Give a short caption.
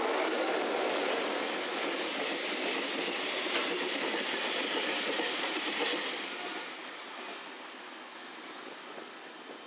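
Container freight train hauled by an EF210 electric locomotive passing at speed, its wheels running over the rails with a rhythmic clatter.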